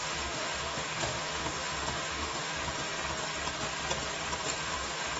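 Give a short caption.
Electric hand mixer running steadily, its wire beaters whipping egg whites to a foam in a glass bowl, with a few light clicks of the beaters against the glass.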